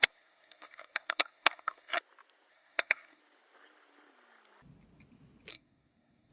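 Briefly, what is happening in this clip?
Metal multi-tool picking and cutting at old stacked leather washers on a hammer handle: sharp clicks and scrapes of metal on leather and wood, with a few louder knocks. After a break the sound turns to light, rapid scratching and tearing as the leather is worked off.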